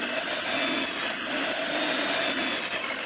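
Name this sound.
miter saw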